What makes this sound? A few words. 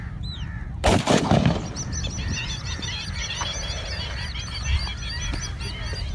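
shotgun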